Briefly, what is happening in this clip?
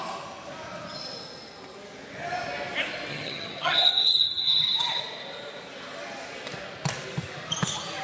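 Voices calling out across an echoing gym during a youth basketball game, with a basketball bouncing on the hardwood floor.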